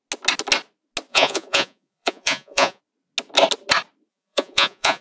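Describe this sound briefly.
Small magnetic balls snapping together and onto one another in quick irregular clusters of sharp clicks, with two longer stretches of dense rattling as the balls are handled.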